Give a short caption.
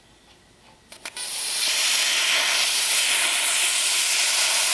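A few faint ticks.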